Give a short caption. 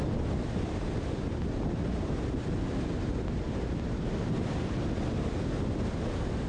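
A car driving steadily, its road and tyre noise mixed with steady wind buffeting the microphone.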